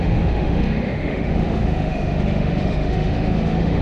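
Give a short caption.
Go-kart engine heard from on board, its pitch rising and falling as the kart accelerates and brakes through corners.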